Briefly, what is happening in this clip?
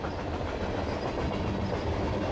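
Loaded coal hopper cars rolling past at close range: steady rumble of steel wheels on rail with a continuous rhythmic clickety-clack as the wheels pass over the track.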